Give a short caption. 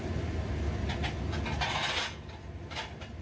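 Steady low hum of a kitchen range hood's exhaust fans running.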